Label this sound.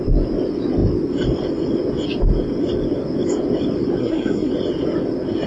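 footsteps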